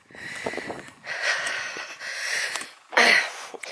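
A man's breathing close to the microphone: several noisy breaths in and out, the loudest a short one near the end.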